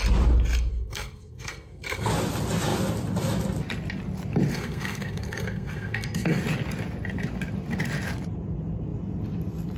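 Stainless-steel pepper mill twisted by hand, grinding peppercorns in a run of crunchy clicks. From about two seconds in, romaine leaves are tossed with wooden servers in a wooden bowl: a steady rustle with two sharp knocks of the servers against the bowl. The sound drops to a quieter level near the end.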